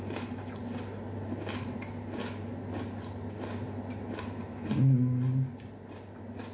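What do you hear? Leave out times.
A person biting into and chewing a firm, unripe green fruit: many sharp crunching clicks of the bites and chewing, over a steady low hum in the room.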